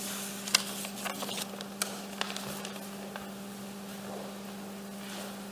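Steady low electrical hum with a few soft knocks and shuffles of a person's footsteps walking away from a lectern and down a step.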